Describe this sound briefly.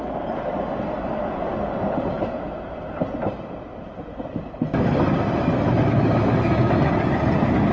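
Manx Electric Railway tramcars rolling along the rails, steel wheels clattering over the track.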